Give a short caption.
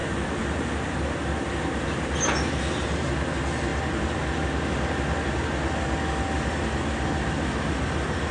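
BNSF diesel locomotives hauling a long intermodal train past, with a steady engine drone and the rumble of wheels on the rails.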